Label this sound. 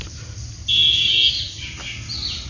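bird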